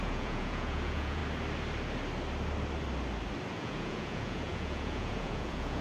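Steady rushing roar of a tall waterfall plunging down a cliff, with a low wind rumble on the microphone that comes and goes.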